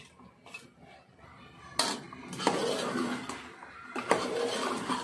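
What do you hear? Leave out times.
Metal spatula stirring chicken in gravy in a steel pot, with several sharp clinks against the pot and scraping along its sides in between.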